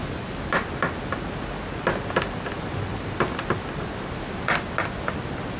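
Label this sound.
ticking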